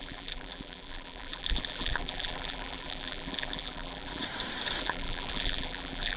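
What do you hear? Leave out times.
Whitewater kayak running a river rapid: the rush of the water grows louder as the boat drops into the whitewater.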